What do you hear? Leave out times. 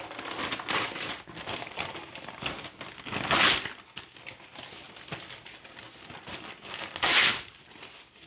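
Paper documents and newspaper torn by hand, close up: a string of short separate rips.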